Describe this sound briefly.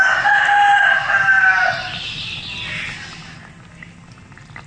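Oil sizzling around battered banana slices deep-frying in a pot.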